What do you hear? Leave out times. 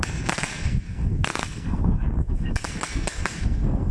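Xplode 'No Fear' fireworks fan cake firing.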